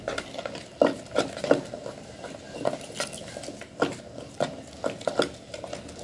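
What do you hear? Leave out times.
Wooden spatula stirring a thick, sticky amla and sugar mixture in a steel pot, with irregular clicks and scrapes against the pot's sides as cornflour slurry is mixed in.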